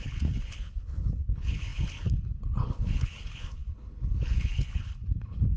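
Small spinning reel (Seahawk Shujitsu SE 800) being cranked in four short bursts while a fish is reeled in on a bent ultralight jigging rod, over a steady low rumble.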